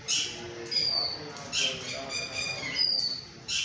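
Birds calling: harsh squawks repeated about every second and a half, with short, high falling whistles between them.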